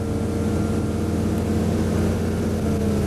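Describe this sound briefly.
Maxum 2400 SCR cruiser's sterndrive engine running steadily under way, with wind buffeting the microphone.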